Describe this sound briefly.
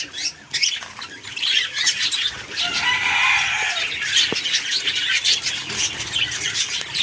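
A flock of budgerigars chattering and chirping continuously, with wings fluttering as birds bathe in wet grass.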